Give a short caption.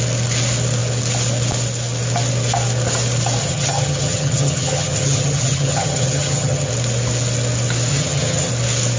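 Kimchi fried rice sizzling in a nonstick frying pan while a spatula stirs and scrapes through it, with scattered light clicks of the spatula against the pan. A steady low hum runs underneath.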